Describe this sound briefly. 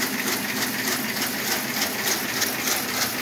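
Bluecrest Rival mail inserter running at production speed: a steady mechanical hum with a rapid, even clacking from its feeders, gripper arms and transport.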